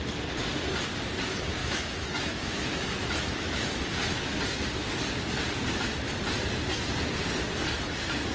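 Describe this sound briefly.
Wagons of a long iron ore freight train rolling past, their wheels clattering over the rail joints in a steady stream of clicks and knocks.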